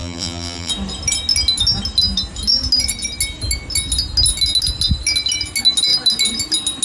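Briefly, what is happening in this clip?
Many small ceramic furin (Japanese wind chimes) tinkling in the breeze, with irregular, overlapping high clinks and rings.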